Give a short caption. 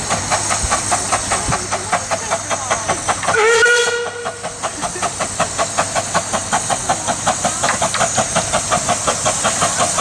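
A 15-inch-gauge steam locomotive working a train as it approaches and passes: a steady rhythm of exhaust beats over steam hiss, growing louder as it comes close.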